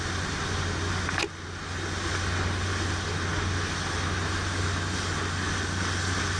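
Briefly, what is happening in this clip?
Motorboat engine running steadily under way while towing a board rider.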